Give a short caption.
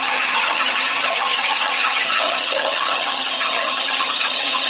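Test flush of a toilet fitted with a new Fluidmaster Performax flush valve repair kit.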